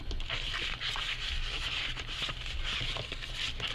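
Paper sticker sheets being handled and their pages turned, a rustling with small clicks and crackles, over a steady low hum.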